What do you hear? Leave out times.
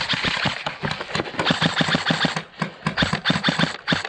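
Airsoft rifles firing in long, rapid volleys of sharp clicking shots.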